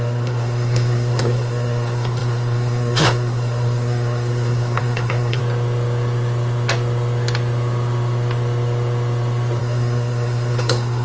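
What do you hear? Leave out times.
Steady low hum with a few small clicks and knocks while the work is set up by hand.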